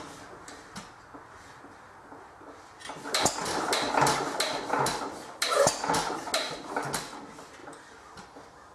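Irregular metallic clanks and clicks from a 1914 Economy Model D hit-and-miss gas engine being turned over in a start attempt with the choke closed. The clatter is busiest and loudest in the middle, then thins out near the end.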